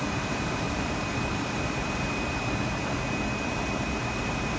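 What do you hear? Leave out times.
Helicopter running steadily in flight, heard from inside the cabin: a dense rumble with a constant high whine over it.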